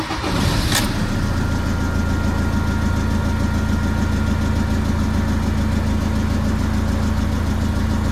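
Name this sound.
van engine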